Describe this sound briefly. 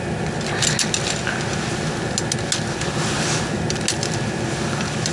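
Folding metal camp stand being unfolded and assembled by hand.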